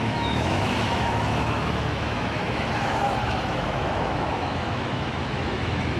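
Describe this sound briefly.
Busy street traffic dominated by small motorcycle-taxi engines running and passing close by, over a steady low rumble.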